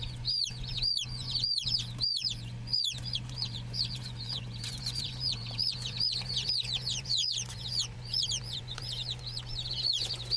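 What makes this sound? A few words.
chick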